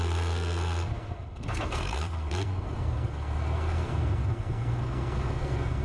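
Antique farm tractor engine working under load as it drags a weight sled. About a second in its steady drone breaks off and there are a few brief noisy strokes, then it runs on with a rougher, lower-pitched rumble.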